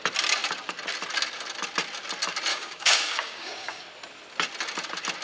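Bonzini foosball table in fast play: rapid clicks and knocks of the ball striking the players' figures and the table walls, with the rods clacking. There is a louder crack about three seconds in.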